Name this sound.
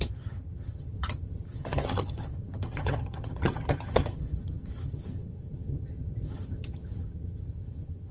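toiletry bottles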